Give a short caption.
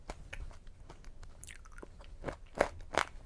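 Roasted almonds and dried corn kernels being crunched and chewed in the mouth: many hard, sharp crunches one after another.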